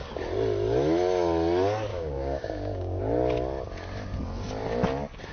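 Enduro motorcycle engine revving up and down repeatedly, its pitch rising and falling in waves, then stopping near the end.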